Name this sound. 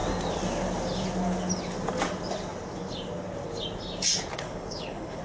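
bird wings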